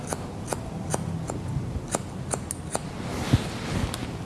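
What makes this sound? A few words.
scissors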